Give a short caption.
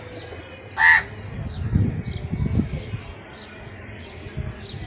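House crow cawing.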